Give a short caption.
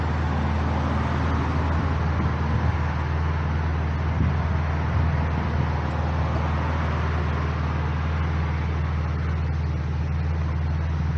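Steady low engine hum of cars idling on the street.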